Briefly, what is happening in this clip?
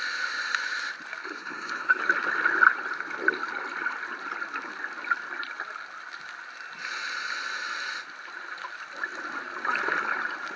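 Scuba diver's breathing heard underwater through the camera housing: exhaled bubbles gurgling in bursts.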